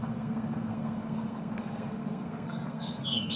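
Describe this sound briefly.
A songbird singing two quick bursts of high chirping notes.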